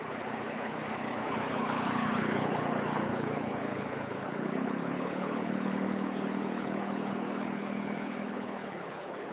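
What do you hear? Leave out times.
Motor vehicle engine running as traffic passes.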